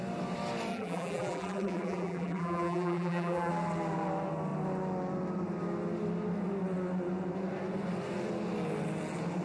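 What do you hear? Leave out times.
Several 1600 cc class autocross race cars running on a dirt oval, their engines revving up and down over one another as they slide through the corner and pass. The engine sound is loud and continuous, with pitches rising and falling as the cars accelerate out of the turn.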